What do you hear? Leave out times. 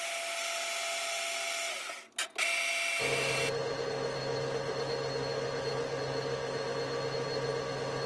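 Metal lathe running and turning a small chamfer on a machined part.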